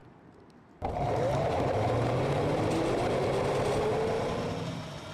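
Electric drive of a converted Baja Dirt Bug mini bike under hard acceleration: a whine that climbs in pitch over a loud rushing noise. It starts abruptly about a second in and eases off near the end.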